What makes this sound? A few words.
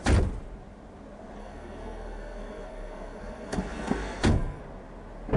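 car door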